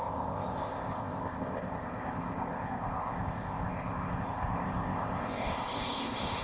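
The two Saito FG-19R3 three-cylinder petrol radial engines of a large model B-25 running at idle on the ground, a steady low rumble. About five and a half seconds in they grow a little louder and brighter as the throttle is opened.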